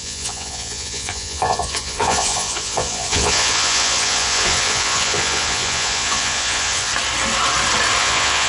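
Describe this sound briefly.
Duck pieces sizzling and steaming in a hot stainless-steel pot, stirred with a wooden spatula, with now and then a sharp knock of the spatula against the pot.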